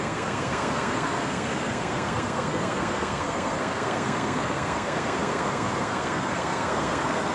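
River rapids rushing steadily, an even hiss of fast water over rocks.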